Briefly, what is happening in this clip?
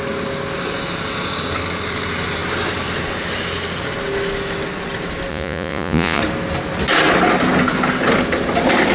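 Hydraulic excavator's diesel engine running steadily.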